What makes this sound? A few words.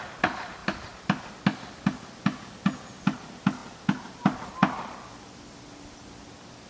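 knocking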